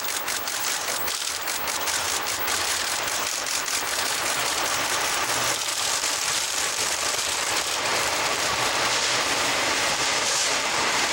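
Twin DD51 diesel locomotives hauling a sleeper train, their engines running and the train's rumble over the rails growing louder as it comes close. Rapid clicks sound through the first four seconds or so.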